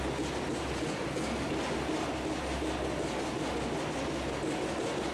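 Loud, continuous rattling clatter of construction work, a fast, unbroken rattle over a dense roar of machinery.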